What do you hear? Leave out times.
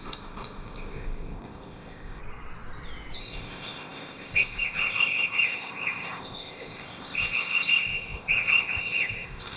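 Songbirds singing, several at once, in quick runs of repeated short chirps and trills.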